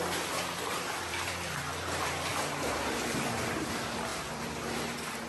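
Water splashing and sloshing under the feet of people wading through a shallow cave stream, over a steady rush of flowing water.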